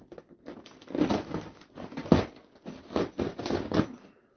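Packing being handled while a large cardboard shipping box is opened and unpacked: irregular rustling and crinkling in uneven bursts, a few louder than the rest.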